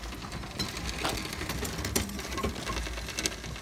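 Small motor of a steampunk tank-styled cart running with a low steady hum, with a few light clicks and rattles.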